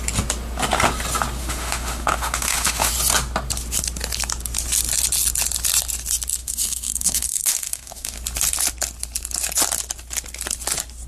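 Crinkling and tearing of a trading-card pack wrapper, with cards handled and slid against each other: a run of sharp crackles and rustles with short pauses.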